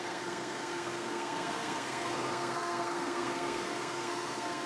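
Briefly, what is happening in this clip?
Hoover Elite-style upright vacuum cleaner running on carpet.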